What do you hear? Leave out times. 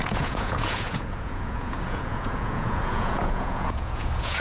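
Plastic bags and food packaging rustling and crinkling, with bottles and containers knocking and clattering as they are packed by hand into a clear plastic storage tote.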